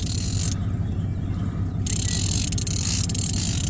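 Fishing reel buzzing in two stretches, about a second and then about two seconds long, as line runs against a hooked fish. A steady low hum runs underneath.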